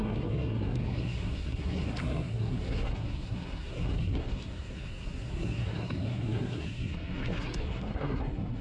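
Wind buffeting the action camera's microphone as a mountain bike descends a dirt singletrack at speed, with tyre noise on the dirt. Sharp clicks and rattles from the bike come over the bumps throughout.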